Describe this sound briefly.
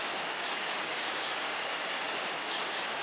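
New York City Subway train running over the Williamsburg Bridge's steel track structure: a steady, loud rush of wheels on rail with faint clicks of wheels passing over rail joints.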